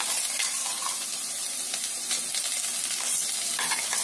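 Sliced onions frying in oil in a nonstick pan: a steady sizzle with a few sharp clicks and pops as spoonfuls of wet ground masala paste go in.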